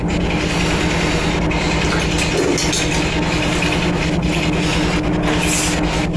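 A steady mechanical hum holding a few constant tones, with small soft sounds of fingers mixing rice on a plate.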